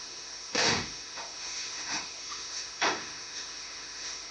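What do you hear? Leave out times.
Plastic back cover of a CRT television clunking as it is pulled off and handled: three knocks.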